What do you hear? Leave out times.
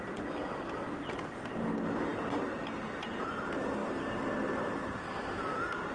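Road traffic noise: a steady rumble and hiss with a few sharp clicks.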